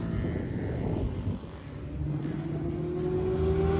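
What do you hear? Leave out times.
Racing motorcycles passing at speed on a wet track, three loud pass-bys, the engine note dropping in pitch as each goes by.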